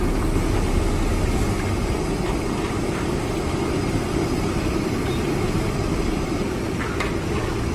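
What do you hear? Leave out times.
Chicken pieces deep-frying in a wok of hot oil, a steady sizzle over a low, engine-like rumble.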